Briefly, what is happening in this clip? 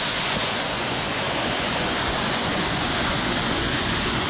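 Waterfall rushing steadily: a continuous, even hiss of falling water.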